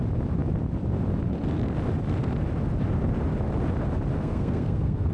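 Strong wind buffeting the microphone: a loud, steady low rumble.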